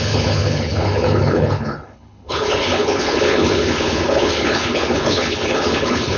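Water rushing through the plumbing of an electric geyser (hot-water cylinder). It stops briefly about two seconds in, then runs again steadily.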